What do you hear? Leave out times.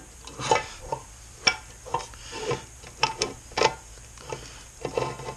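Metal clinks and knocks, about a dozen at an irregular pace with rubbing between them, as a transfer case's six-gear planetary assembly is worked by hand into its seat in the metal case.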